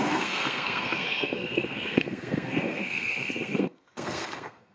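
Truck-mounted multiple rocket launcher firing: a sudden blast, then a crackling rushing roar for about four seconds, followed by a shorter burst after a brief break.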